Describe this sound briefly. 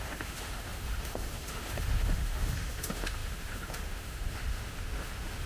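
Steady rain, with scattered drops tapping close by over a low rumble.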